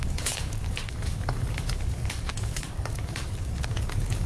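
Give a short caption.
Fire burning: a steady low rumble of flames with many irregular sharp crackles and pops.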